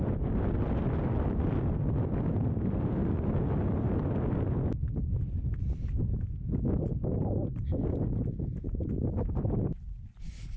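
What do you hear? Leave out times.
Wind buffeting a body-worn camera's microphone while running.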